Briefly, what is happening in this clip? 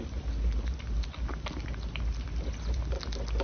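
Kittens eating soft wet food from bowls: many small wet clicks and smacks of lapping and chewing, over a low steady rumble.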